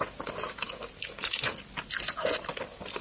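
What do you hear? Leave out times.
Close-miked eating of braised carp: wet chewing, lip smacking and sucking meat off small fish bones, with many irregular clicks throughout.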